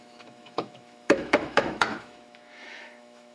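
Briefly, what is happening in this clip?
Metal parts of a dividing head clinking and knocking as an indexing plate is fitted by hand: a string of sharp metallic taps and clicks.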